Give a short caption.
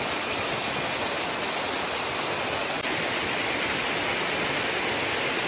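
Rushing stream water, a steady loud rush whose tone changes abruptly several times.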